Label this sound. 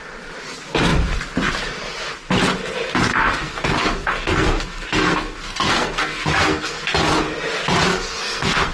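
footsteps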